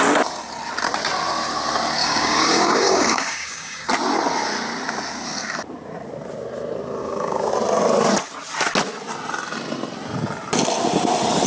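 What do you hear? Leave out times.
Skateboard wheels rolling on concrete, with several sharp clacks of the board striking the ground.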